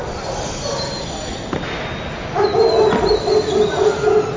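A dog barking in a quick run of short barks, starting about halfway through.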